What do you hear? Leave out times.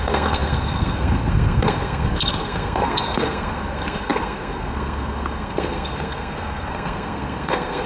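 Tennis ball bouncing on a hard court and being struck by rackets: short sharp pops at irregular intervals.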